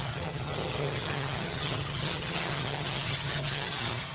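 Demolition derby cars' engines revving hard, several at once, their pitch climbing and falling over and over, with short metal knocks as the battered cars hit and push each other.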